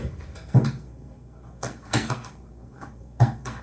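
A few short, sharp metallic clicks and taps of fingers working at the ring pull of a metal food tin, which will not lift.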